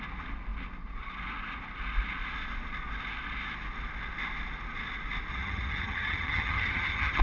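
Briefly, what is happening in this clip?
Wind and road noise from riding a bicycle on rough asphalt, picked up by a helmet-mounted GoPro.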